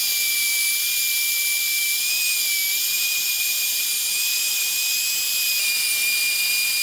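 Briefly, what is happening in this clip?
Small Katsu quarter-inch trim router running at a high, steady whine as its 2.5 mm bit routes a bow-tie recess in wood. The pitch dips slightly now and then.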